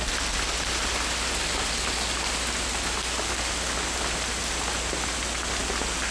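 Light rain falling steadily on foliage, with scattered single drops ticking through a soft, even hiss.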